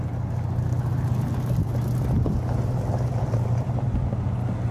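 Pickup truck engine running at low speed, a steady low hum, as the truck creeps past.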